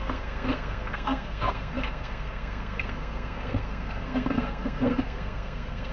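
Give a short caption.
Car driving, heard from inside the cabin: a steady low road rumble with irregular small knocks and rattles.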